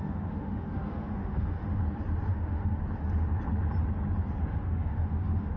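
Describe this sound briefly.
Steady low rumble of a car driving, heard from inside the cabin, with road and wind noise.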